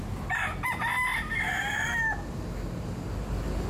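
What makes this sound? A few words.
rooster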